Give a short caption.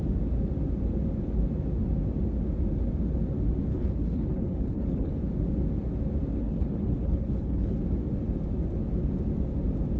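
Cabin noise of an Airbus A319-112 climbing, heard from a seat over the wing: the steady deep rumble of its CFM56 turbofans and the airflow.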